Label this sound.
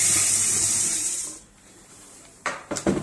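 hiss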